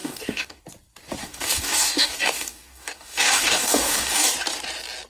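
Jacket fabric rubbing and rustling against the phone's microphone as it is handled, in irregular scrapes, loudest about three and a half seconds in.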